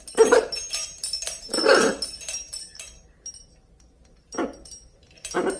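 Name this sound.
macaw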